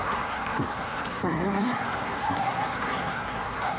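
Chihuahua puppies growling in play: a short low growl at the start and another about one and a half seconds in, with a faint thin squeak later on.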